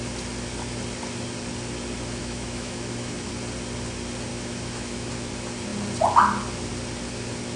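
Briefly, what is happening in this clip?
Steady low electrical hum.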